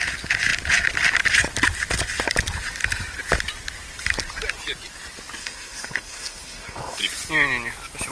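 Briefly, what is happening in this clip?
Rustling and scattered sharp clicks from the camera and gear being handled close to the microphone.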